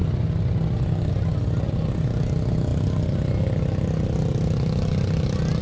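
An engine running steadily with an unchanging low pitch.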